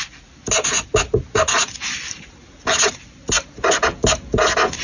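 Felt-tip marker writing on paper: faint, short strokes in quick clusters with brief pauses between letters.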